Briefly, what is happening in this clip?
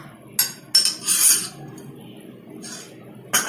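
A steel spoon clinking and scraping against a glass bowl and a steel pan as thick curd is scraped out of the bowl into the pan.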